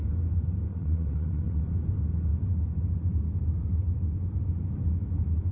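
Steady low rumble inside the cabin of an Airbus A320 on final approach, the engine and airflow noise heard from a window seat over the wing, with a faint steady whine above it.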